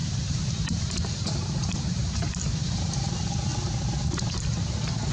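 Steady low background rumble with scattered sharp clicks and ticks; the loudest are a thump just after the start and a sharp click just under a second in.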